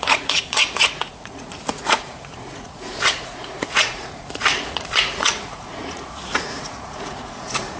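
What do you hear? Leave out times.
A hoof pick scraping and flicking packed dirt and bedding out of the sole of a horse's hoof: a run of sharp, irregular scrapes and clicks.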